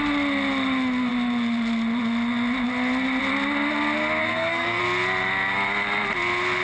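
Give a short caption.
Onboard sound of a Formula 1000 race car's high-revving 1000 cc motorcycle engine at speed. Its pitch falls under braking into corners and rises again on the throttle.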